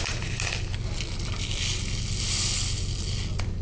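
Plastic zip bag of square diamond-painting crystals crinkling as it is handled and opened, then the small plastic crystals pouring out onto a plastic drill tray with a soft, high hiss about one and a half seconds in.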